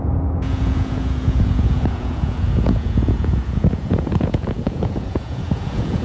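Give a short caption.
Honda CG 160 Titan's single-cylinder engine running steadily at high revs near top speed, under heavy wind rush.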